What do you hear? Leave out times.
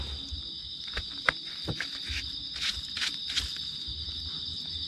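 Steady high-pitched drone of insects, two close tones, with scattered crackles and snaps of footsteps and handling in dry leaf litter.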